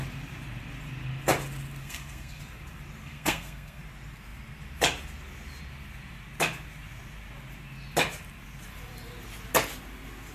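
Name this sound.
tick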